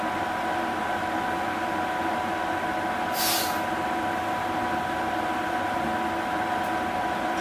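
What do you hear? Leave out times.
Mitsubishi Fuso Aero Star bus running on the road, heard from inside the cabin: a steady drone with several steady whining tones.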